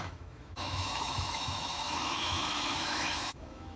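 Water running from a bathroom sink tap for about three seconds, starting and stopping abruptly.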